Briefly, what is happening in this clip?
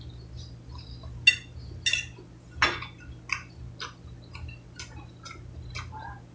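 Close-up chewing of lettuce salad.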